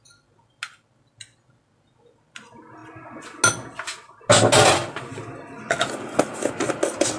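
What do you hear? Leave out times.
Kitchen utensils and a jar handled on a stone countertop.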